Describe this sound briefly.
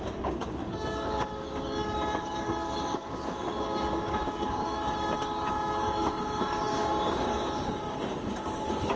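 Tank cars of a freight train rolling past close by, wheels clacking over the rail joints.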